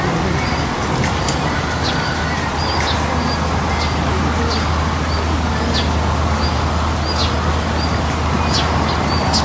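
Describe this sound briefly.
A small animal chirping.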